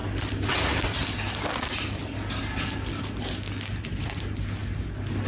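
White cockatoo picking at a toy with its beak: quiet scratchy tearing and crinkling with a few short clicks, busiest around a half and one and a half seconds in.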